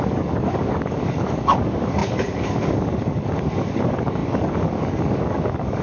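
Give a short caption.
Passing local train coaches rushing by at close range, a steady loud rumble with wheel clatter on the rails.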